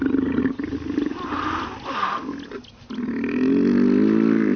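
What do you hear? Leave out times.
Two bull hippopotamuses fighting jaw to jaw, roaring.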